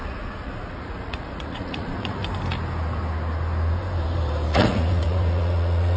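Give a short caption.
A car manoeuvring out of a parking space hits a parked car.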